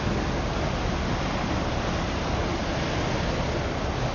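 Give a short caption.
Steady wash of wind and sea waves.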